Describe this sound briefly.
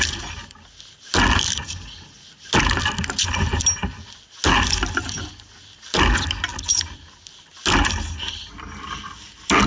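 Axe chopping into a dead tree's log.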